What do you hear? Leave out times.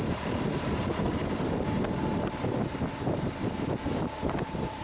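Motorcycle engine running at steady road speed under strong wind rush on the mounted camera's microphone.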